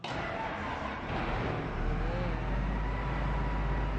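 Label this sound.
combine harvester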